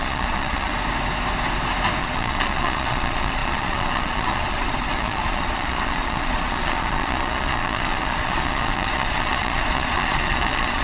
Via Trieste, Savogna DIsonzo GO, Italy - Quarry Devetachi
Quarry devetachi, crushing stones, trucks bring in new material.
Recorded with LOM Uši Pro, AB Stereo Mic Technique, 50cm apart.
Cava Devetachi
UTI Carso Isonzo Adriatico / MTU Kras Soča Jadran, Friuli Venezia Giulia, Italia, 23 December 2020